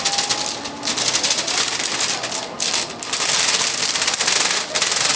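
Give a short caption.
Rapid, dense clattering of small hard candy pieces against a worktable, like fast typing, with a few brief lulls.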